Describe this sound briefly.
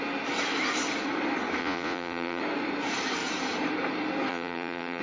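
Tracked forestry harvester running steadily, its engine and hydraulics working the crane and harvester head.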